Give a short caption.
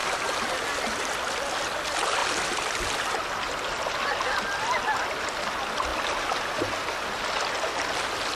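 Water washing against a rocky shore, a steady hiss with a few louder surges.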